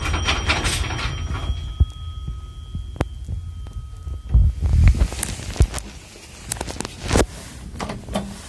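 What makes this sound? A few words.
elevator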